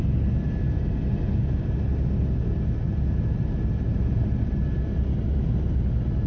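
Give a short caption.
Helicopter engine and rotor noise heard from inside the cabin in flight: a loud, steady low drone with a thin high whine running above it.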